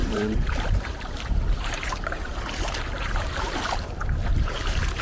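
Bare feet wading through ankle-deep seawater over a muddy tidal flat: a run of irregular splashing, sloshing steps.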